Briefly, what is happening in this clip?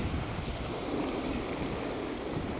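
Wind on the microphone mixed with sea surf.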